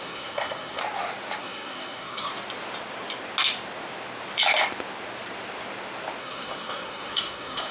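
Plastic spoons and a plastic bowl being handled, clicking and clacking against each other: a few light clicks, then two louder clacks about a second apart in the middle, and one faint click near the end.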